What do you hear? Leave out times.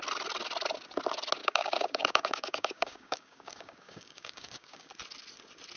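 Large wall panels being handled and pushed into place against the walls of a small shower stall.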